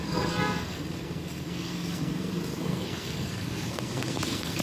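Outdoor street ambience: a steady low rumble of vehicle engine noise with some wind on the microphone. There is a single sharp click near the end.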